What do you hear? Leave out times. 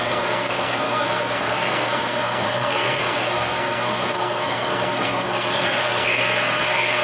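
Wood lathe running with a steady motor whine.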